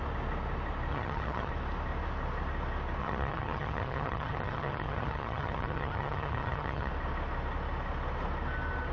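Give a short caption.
Peterbilt semi-truck's diesel engine running steadily with a deep rumble.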